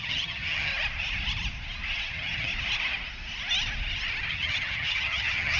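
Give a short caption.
A flock of seabirds calling over the island: a dense, steady chatter of many overlapping calls, with wind rumbling on the microphone.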